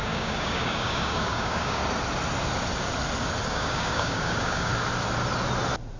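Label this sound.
police car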